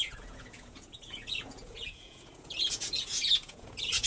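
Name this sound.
budgerigar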